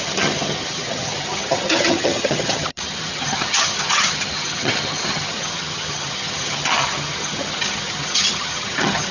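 Scattered wooden knocks and clicks of sticks and poles being handled and set down on rocky forest ground, with some rustling of leaf litter, over a steady background hiss of forest ambience.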